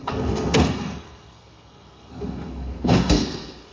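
A stainless steel French-door refrigerator door being opened and then shut. Each movement is a short rush of noise: the first has a click about a second in, and the second ends in two knocks about three seconds in as the door closes.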